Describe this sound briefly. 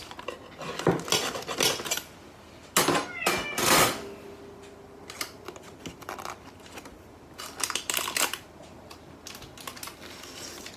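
A metal bread tin holding a just-baked loaf banged on a kitchen counter in quick runs of sharp knocks, the shock that keeps the loaf from shrinking as it cools. Later come scattered scrapes and clicks of a knife run down inside the tin, and short squeaky glides.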